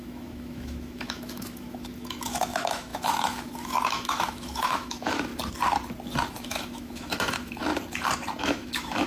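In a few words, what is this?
ice chewing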